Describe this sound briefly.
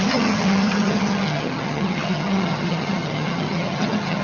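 Engine of a radio-controlled model cabin cruiser running steadily as a buzzing hum that wavers slightly in pitch, over a constant hiss of splashing water.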